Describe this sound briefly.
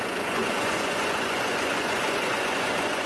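Forklift engine running steadily, a constant mechanical drone while the forklifts carry the generator set.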